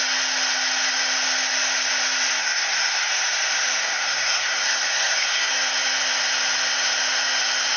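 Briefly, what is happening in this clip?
CNC router spindle running steadily with a high-pitched whine, its V-shaped engraving bit cutting into a wooden board.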